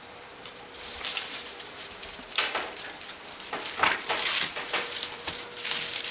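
Bengal kitten scuffling on a plush cat tree and batting a foil tinsel wand toy: faint, irregular rustles and scratches, busier and louder in the second half.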